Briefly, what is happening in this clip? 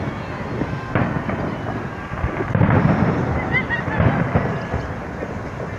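Fireworks display.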